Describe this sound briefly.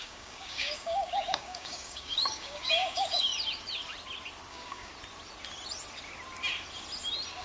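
Birdsong: many small birds chirping and calling.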